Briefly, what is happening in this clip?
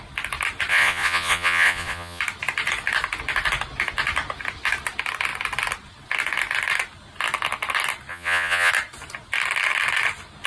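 Typing on a modded Akko ACR Alice Pro mechanical keyboard with Akko CS Crystal switches.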